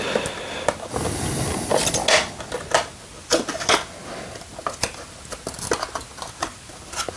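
A shrink-wrapped cardboard trading-card box being opened by hand: faint plastic-wrap crinkling, then scattered clicks and rustles of the cardboard lid and flaps, the sharpest click about two seconds in.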